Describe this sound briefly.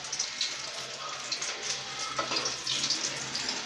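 Bread-potato cutlets sizzling in hot oil as they deep-fry in a kadhai, with a steady crackle of small pops and spits.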